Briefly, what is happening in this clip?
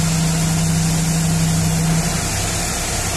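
A high-pressure water jet from a thick hose hissing steadily as it blasts a mining dump truck's tyres and wheel, over a steadily running engine.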